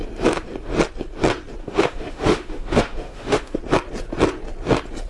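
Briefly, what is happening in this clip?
Crushed ice being chewed close to the microphone.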